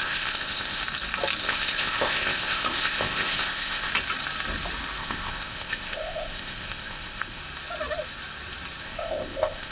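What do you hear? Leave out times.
Whole spices (bay leaves, green chillies, cumin, cardamom, cinnamon, cloves, star anise) hitting hot oil in a stainless steel kadai, sizzling and crackling.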